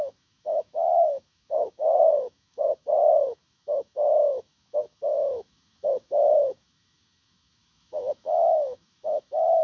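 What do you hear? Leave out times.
Spotted dove cooing.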